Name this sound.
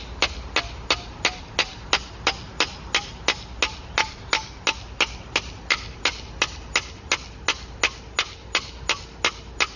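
hammer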